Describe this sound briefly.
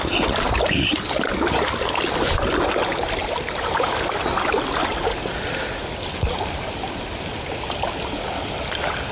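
Shallow stream water splashing and sloshing as people wade through it.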